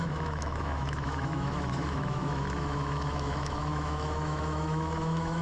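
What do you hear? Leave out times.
1-litre stock car engine racing, heard from inside the cockpit, its pitch rising and falling with the throttle.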